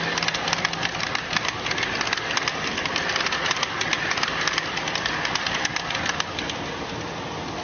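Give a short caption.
G-scale model freight train rolling past on outdoor track: a rapid clatter of wheels over the rail joints over a hum.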